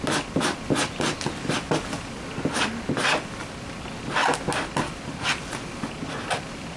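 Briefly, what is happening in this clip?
Two felt-tip pens drawing on paper at once: a dozen or so short, irregular scratching strokes.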